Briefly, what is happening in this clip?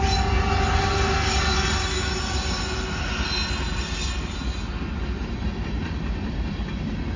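Freight train of covered hopper cars rolling past, with a steady low rumble and clatter of wheels on rail.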